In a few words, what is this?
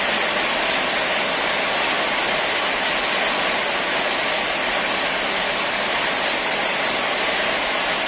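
rain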